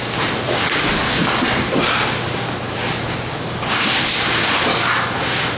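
Grapplers breathing hard in repeated short, irregular hissing breaths, with their bodies and clothing scuffing and shifting on a foam mat.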